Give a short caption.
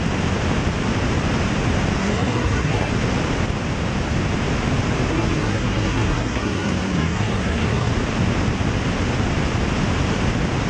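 Loud, steady rushing noise of wind on the microphone of a camera in flight, with no changes.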